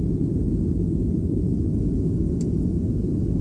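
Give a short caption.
Steady rumble of a jet airliner's engines and airflow heard inside the cabin in flight.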